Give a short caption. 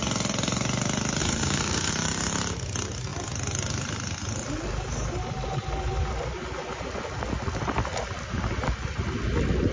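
Yamaha motor scooter riding slowly along a road.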